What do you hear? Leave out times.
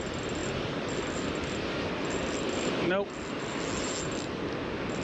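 Steady rushing wind on the microphone mixed with breaking surf.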